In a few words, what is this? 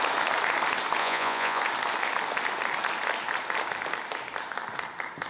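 applause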